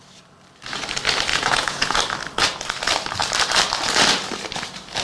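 White paper wrapping of a trading-card pack being torn open and crumpled by hand: a crackling paper rustle that starts about half a second in and keeps going.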